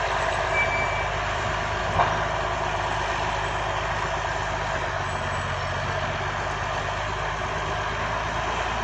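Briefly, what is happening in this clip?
Bucyrus cable dragline's diesel engine running steadily as it works its bucket, with a few sharp knocks.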